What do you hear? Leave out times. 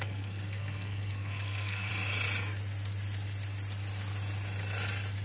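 Wood lathe running with a steady low motor hum while a turning gouge cuts the spinning wooden blank.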